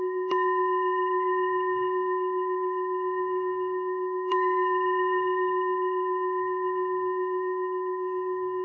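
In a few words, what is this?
meditation bell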